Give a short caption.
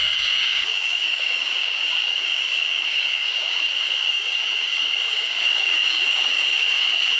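Chorus of Ezo spring cicadas (Terpnosia nigricosta): a steady, high, noisy buzz, loud enough to drown out birdsong.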